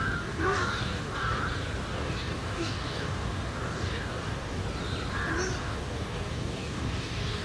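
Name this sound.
crow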